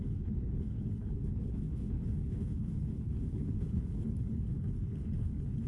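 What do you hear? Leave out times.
Cabin noise of a jet airliner on short final: a steady low rumble of engines and airflow.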